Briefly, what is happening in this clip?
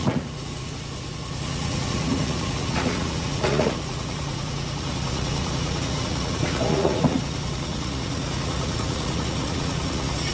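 Homemade band-saw mill running steadily off its stationary engine, the blade sawing lengthwise through a mahogany log.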